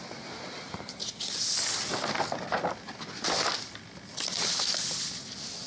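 Sheets of paper rustling and crackling as they are handled, in three short bursts.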